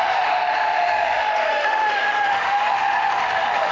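A group of baseball players cheering together in a dugout: many voices holding long shouted cries at about the same pitch that slowly sag, over steady clapping.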